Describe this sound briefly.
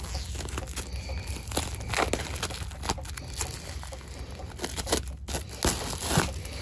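Plastic shrink wrap being torn and crinkled off an album, with a run of crackles and a few sharp snaps.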